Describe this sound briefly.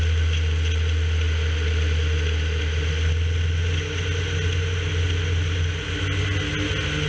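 Light aircraft's piston engine and propeller droning steadily, with wind rush over the airframe, on final approach to a runway.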